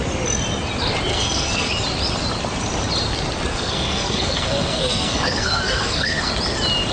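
Birds chirping and twittering over a steady, even hiss of outdoor background noise.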